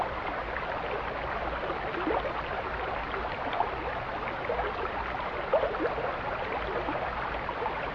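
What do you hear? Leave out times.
Mountain stream flowing over rocks: a steady rush of water with small splashes and babbling throughout.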